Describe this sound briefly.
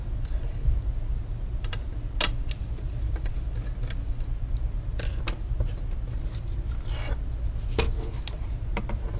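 Scattered light clicks and taps of gloved hands handling a laptop's heatsink-and-fan assembly and motherboard, irregular and spaced out, over a low steady hum.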